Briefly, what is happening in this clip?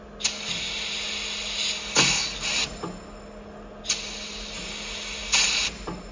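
Stähli FLM-500 surface lapping machine running with a steady hum.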